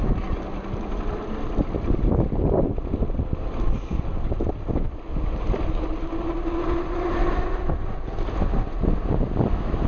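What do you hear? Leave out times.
Steady wind noise buffeting the microphone of a camera carried in a shirt pocket on a moving electric bike.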